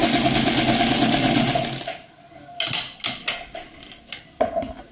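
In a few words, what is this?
sewing machine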